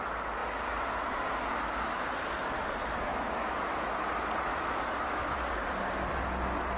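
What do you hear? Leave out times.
Steady road traffic noise from passing cars.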